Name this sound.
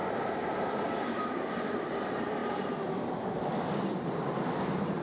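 freight train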